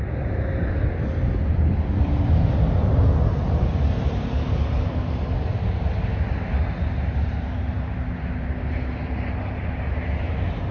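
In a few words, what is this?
road traffic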